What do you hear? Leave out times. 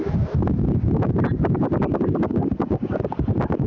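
Busy market background noise.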